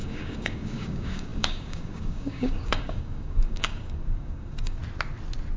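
Finger and wrist joints cracking under chiropractic traction: a series of short, sharp pops, about six or seven spread across a few seconds, as the fingers are pulled one by one.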